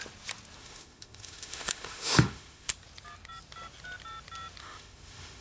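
Mobile phone keypad tones: a quick run of about ten short beeps as a number is dialled, after a few rustles and clicks of handling.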